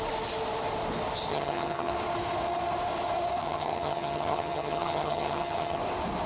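ED4MK electric multiple unit running along the line, heard from inside the car: a steady rumble with a hum of several steady tones, which shift slightly in pitch about one and a half seconds in.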